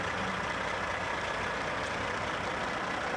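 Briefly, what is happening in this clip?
Diesel engine of a semi truck idling steadily at close range.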